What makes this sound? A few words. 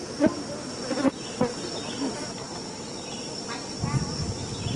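insects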